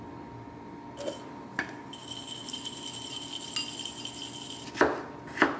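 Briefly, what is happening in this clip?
A santoku knife slicing strawberries on a wooden cutting board.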